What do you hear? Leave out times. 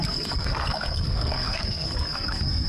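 Water sloshing and splashing in irregular surges as an angler wades through shallow water toward the shore. A steady, high insect trill runs underneath.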